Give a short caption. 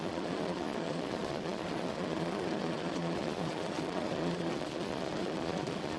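Steady rain falling on a car's windshield and body, heard from inside the moving car, with the car's road noise underneath.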